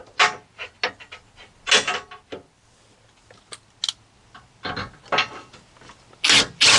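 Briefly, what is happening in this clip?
Steel skid-plate bolts and brackets clinking and rattling as they are handled and fitted, in an irregular run of sharp metallic clicks and clatters.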